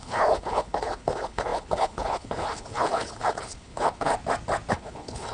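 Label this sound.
paintbrush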